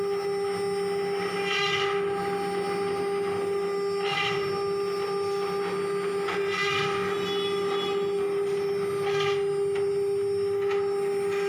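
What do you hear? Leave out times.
CNC glass engraving router running: its spindle gives a steady, high whine.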